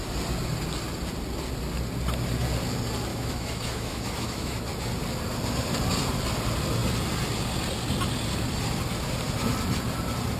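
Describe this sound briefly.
City street traffic heard from a moving bicycle: a steady low rumble of nearby truck engines and tyres, with wind on the microphone.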